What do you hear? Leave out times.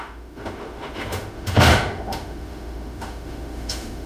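Household handling noises.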